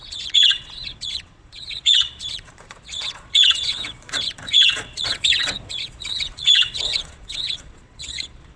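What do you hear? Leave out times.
Budgerigars chirping.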